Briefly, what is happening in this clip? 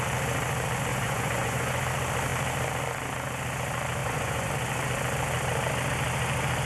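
Piper Pawnee C crop-duster's six-cylinder Lycoming piston engine idling steadily on the ground, just after starting, with the propeller turning.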